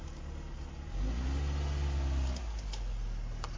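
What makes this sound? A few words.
car engine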